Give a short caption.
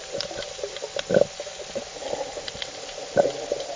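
Underwater sound through an action camera's waterproof housing.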